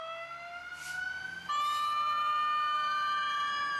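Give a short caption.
Fire truck sirens in a quick series of abruptly cut snippets.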